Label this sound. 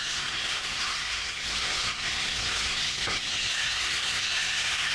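frying fish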